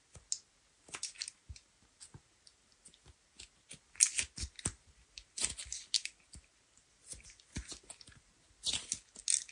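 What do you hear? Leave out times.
Play dough being kneaded, stretched and torn apart by hand: faint, irregular sticky clicks and crackles that come in clusters as the dough is pulled and squeezed.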